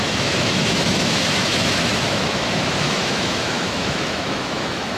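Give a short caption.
Morning Geyser erupting.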